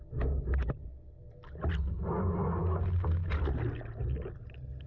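Muffled underwater sound on the camera's microphone: a steady low rumble, with rushing, bubbling water noise that swells for about two seconds in the middle.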